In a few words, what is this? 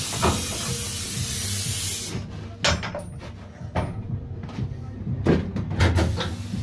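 tyre changer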